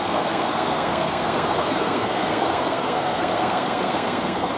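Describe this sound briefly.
Waves breaking in a steady rush of surf, with the low hum of the fishing boats' engines running beneath it.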